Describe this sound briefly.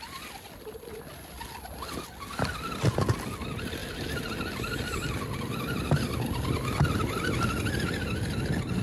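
Radio-controlled scale crawler truck's electric motor and gearbox whining faintly as it crawls through snow, the pitch wavering up and down with the throttle.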